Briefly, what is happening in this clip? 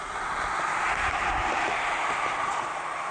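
A car passing on the road below.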